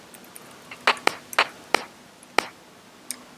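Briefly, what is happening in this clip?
About seven sharp, single clicks at irregular spacing, with near quiet between them: computer controls being pressed while stepping through video frames in an editor.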